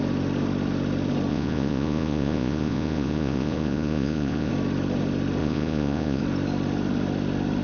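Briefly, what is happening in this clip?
Air-cooled Deutz diesel tractor engine running steadily under way, heard close up from the hood.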